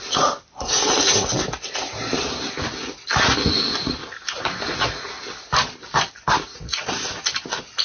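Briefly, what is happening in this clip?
Close-up eating sounds: chewing and crunching a vermicelli noodle salad with fresh lettuce, with irregular clicks and scrapes of a plastic fork in a foam takeout container.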